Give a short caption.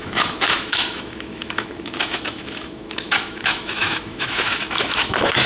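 Utility knife blade scraping through a large sheet of paper in short cutting strokes, with rustling of the sheet as it is handled.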